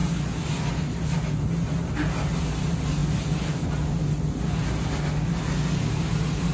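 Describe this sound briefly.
Steady drone of running laundry-room machinery, with a strong low hum.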